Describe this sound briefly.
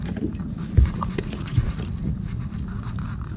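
Scattered metal clicks and a few dull knocks as fishing pliers work a hook free from a bowfin's mouth, over a steady low hum.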